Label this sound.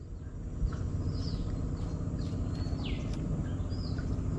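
bird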